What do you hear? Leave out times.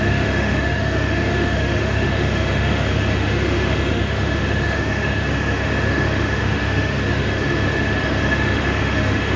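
A helicopter's engine and rotor heard from inside the cabin in flight.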